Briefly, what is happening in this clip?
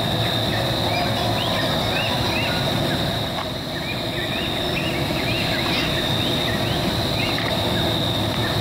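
Rural outdoor morning ambience fading in from silence: a chorus of small animal calls, short chirps repeating over a steady high drone and a continuous low chorus.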